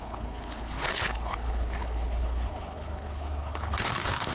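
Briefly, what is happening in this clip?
Plastic toy vehicles cracking and snapping under a car tyre.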